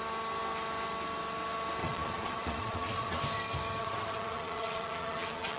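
Vertical hydraulic coir-fibre baler running, its hydraulic power unit giving a steady whine of several held tones. Low knocks and a few clanks come between about two and four seconds in.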